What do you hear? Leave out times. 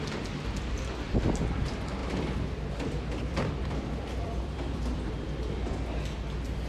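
Wet street ambience in the rain: a steady wash of rain and wet-road noise over a low, steady rumble, with a few short knocks.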